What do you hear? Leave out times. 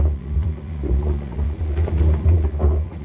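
Off-road vehicle's engine running, its pitch rising and falling again and again as it revs up and eases off, over a heavy low rumble.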